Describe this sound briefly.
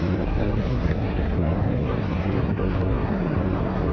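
Motorcycle riding at highway speed: a KTM Duke 390's single-cylinder engine running steadily under heavy wind rush on the action camera's microphone.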